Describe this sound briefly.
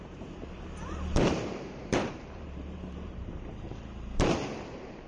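Multi-shot aerial firework cake firing, its shells bursting in the sky with sharp bangs.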